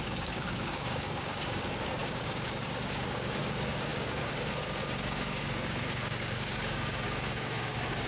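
Engine of a tracked amphibious all-terrain vehicle running steadily as it wades through a flooded mud hole, growing gradually louder as it comes closer.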